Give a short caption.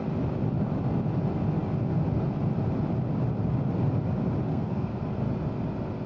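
BMW G 310 R's single-cylinder engine on its stock exhaust, heard onboard while riding.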